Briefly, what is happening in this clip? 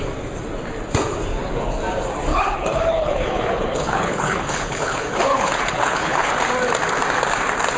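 Boxing-hall crowd murmuring and shouting, with sharp slaps and thuds of gloved punches landing at irregular intervals.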